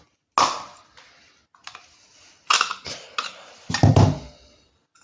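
The housing of an LED smart bulb being forced open with a heavy hand tool: a string of sharp cracks and clicks, the loudest a heavy crack with a low knock about three and a half seconds in.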